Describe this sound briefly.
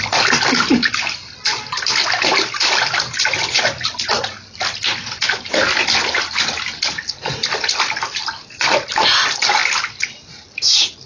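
Baby slapping and patting bathwater in a large plastic tub: runs of rapid, sharp splashes.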